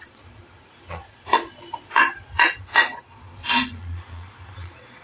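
A wooden spatula knocking and scraping against a plate about six times while fried vegetables are pushed off it into a pan of khichuri. Some knocks leave a short, high ring from the plate.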